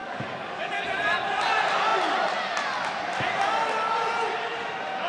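Arena crowd shouting and cheering at a kickboxing exchange, many voices swelling about half a second in and dying down near the end. A few sharp thuds of blows landing cut through it.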